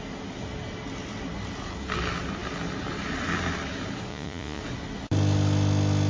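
Handheld milk frother whirring steadily in a glass of milk. About four and a half seconds in, an espresso machine's pump starts with a loud steady buzz as the espresso pours, and it cuts off abruptly about two seconds later.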